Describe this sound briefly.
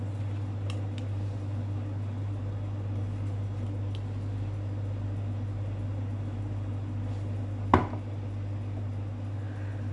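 Tarot cards dealt one at a time onto a cloth-covered table.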